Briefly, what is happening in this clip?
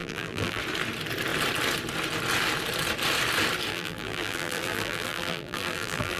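Clear plastic zip-top bag crinkling and rustling steadily as it is handled, filled and pressed shut on a countertop, with a few sharp clicks and light knocks.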